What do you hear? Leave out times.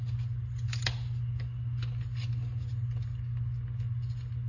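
Pokémon trading cards being handled and flipped through, giving scattered light clicks and snaps, over a steady low hum.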